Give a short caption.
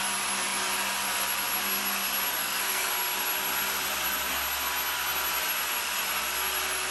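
Electric dual-action polisher with a foam pad on car paint.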